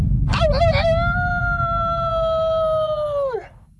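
A single wolf howl. It wavers briefly as it starts about half a second in, then holds one long steady note that slides down and cuts off near the end. A low rumble beneath it fades away.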